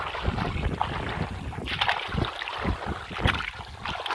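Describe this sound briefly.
Shallow water sloshing and splashing as a person wades through it, moving a metal pot along in the water, in irregular surges.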